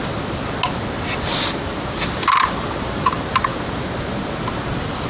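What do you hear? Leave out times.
Small die-cast model van handled in gloved hands.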